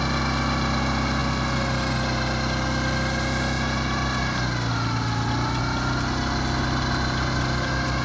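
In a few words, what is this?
ATV engine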